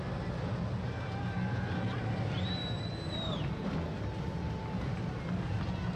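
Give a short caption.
Saloon stock car engines revving hard, with tyres skidding on the loose dirt track as a car spins in a cloud of dust.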